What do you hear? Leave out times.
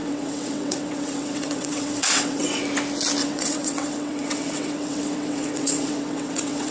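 Hands fitting a fabric seat pad onto a high chair frame: velcro straps and fabric rustling and crackling, with several sharp clicks and knocks against the frame. A steady low hum runs underneath.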